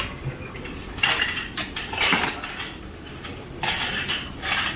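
Kitchen knife scraping across a plastic cutting board and clinking against a plate as cut seafood is pushed into it, then set down on the board: three short scrapes and clinks.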